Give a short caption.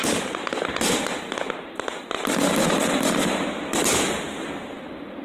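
Aerial fireworks going off.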